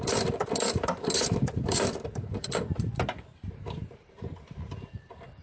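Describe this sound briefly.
Hand ratchet wrench clicking as bolts on the fuel-pump access flange of a car's fuel tank are backed out. The clicks come in runs of rapid strokes with short pauses between them.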